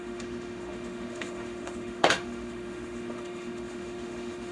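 Metal ladle stirring a large stainless-steel pot of simmering goat birria stew, with small scrapes and one sharp clink of metal about two seconds in. A steady low hum runs underneath.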